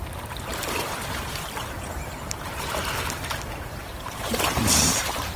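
Water swishing and lapping around a person's waders as he wades through shallow river water, swelling briefly about four and a half seconds in.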